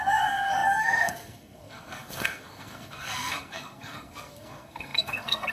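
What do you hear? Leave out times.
Caged yellow-vented bulbuls calling.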